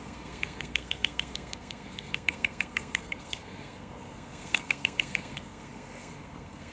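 Baby macaque giving rapid, high squeaks in three short bouts, about seven or eight squeaks a second.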